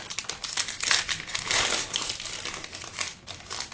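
Plastic wrapper of a retail pack of football trading cards crinkling and tearing as it is picked up and ripped open: a dense run of sharp crackles, loudest around the middle.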